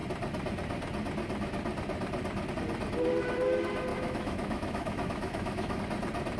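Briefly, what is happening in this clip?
Case steam traction engine running steadily on the belt, with two blasts of its steam whistle sounding several tones at once.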